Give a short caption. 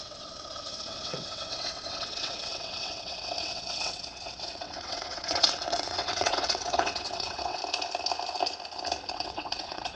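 Just-boiled water pouring in a steady stream from a stainless-steel electric kettle into a metal pot of soaked fava beans and lentils.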